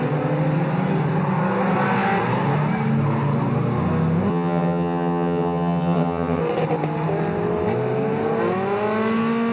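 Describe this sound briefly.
Several 1600cc-class autocross cars racing on a dirt track, their engines revving up and down as they pass and slide through the bend. The pitch of the engines rises and falls again and again, with several engines heard at once.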